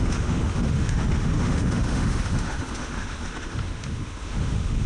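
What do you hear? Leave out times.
Wind buffeting the camera microphone over the rolling of mountain bike tyres on a dirt trail at speed, with frequent rattles and clicks from the bike over bumps.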